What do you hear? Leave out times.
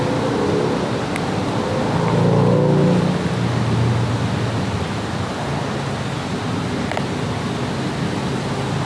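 A vehicle passing by.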